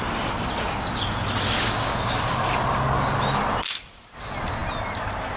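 A single sharp crack about three and a half seconds in as a pellet from a .177 Weihrauch HW77K spring-piston air rifle is fired into the paper target, over steady wind noise on the microphone. The sound drops out for about half a second right after the crack.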